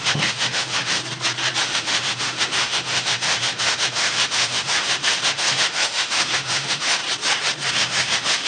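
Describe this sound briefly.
Stiff bristle brushes scrubbing a soapy, wet, muddy rug in quick back-and-forth strokes. A long-handled push brush does the scrubbing first.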